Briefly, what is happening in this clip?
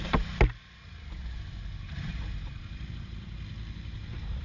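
Snorkelled ATV engine running on a rough trail, its note rising and falling with the throttle, with clatter and knocks from the machine over bumps.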